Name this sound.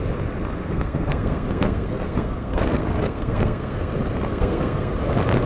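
wind noise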